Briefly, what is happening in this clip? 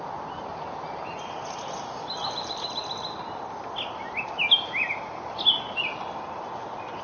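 Several wild songbirds singing and chirping in short varied phrases over steady background noise.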